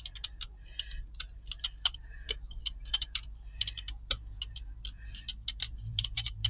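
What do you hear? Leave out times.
Rubber brayer rolled back and forth over tacky acrylic paint on a gel printing plate, spreading it out: a fast, uneven run of sharp sticky clicks and crackles.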